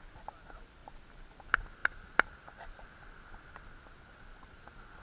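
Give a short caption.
Horse walking on a farm track.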